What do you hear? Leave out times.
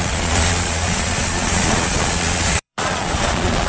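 Diesel engines of a concrete mixer truck and a trailer-mounted concrete pump running steadily with a low hum while the mixer discharges into the pump hopper.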